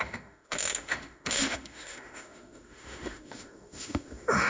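Socket ratchet wrench clicking in several short bursts as it is worked back and forth on a bolt.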